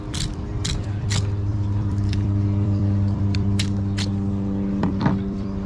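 A fillet knife cutting along the backbone of an ono (wahoo), heard as a run of short, crisp scraping strokes, about two a second at first and then a few more spaced out. Under it an engine idles with a steady hum.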